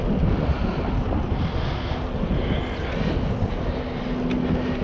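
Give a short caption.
Wind buffeting the microphone of a camera riding on a moving bicycle: a steady low rumble mixed with tyre noise on asphalt.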